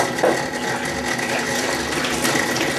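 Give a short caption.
Washing up at a stainless steel kitchen sink.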